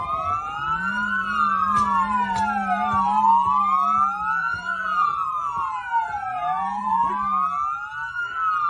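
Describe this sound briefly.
Several emergency-vehicle sirens wailing at once, their slow rising and falling sweeps overlapping out of step.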